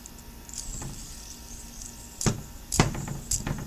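A few light clicks and knocks of something being handled, the two loudest about two and a half and three seconds in, followed by a few weaker ones.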